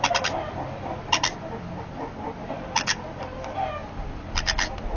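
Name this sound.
parrot chick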